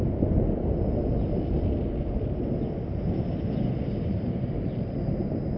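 Wind buffeting the microphone: a loud, uneven low rumble throughout, with a few faint short high chirps above it.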